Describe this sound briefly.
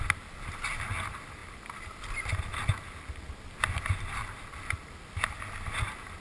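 Skis sliding over snow, an uneven hissing scrape that swells and fades with the turns, with low wind rumble on the microphone and occasional sharp clicks.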